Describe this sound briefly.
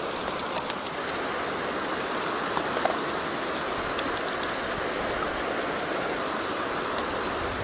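Fast-flowing river current rushing steadily over a rocky bed.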